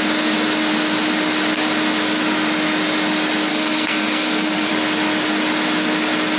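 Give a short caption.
Steady hum and hiss of TIG welding on 2.5 mm stainless steel sheet.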